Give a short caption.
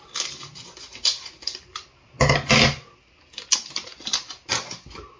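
Crunching of a crisp chip being bitten and chewed, in about a dozen short, irregular bursts.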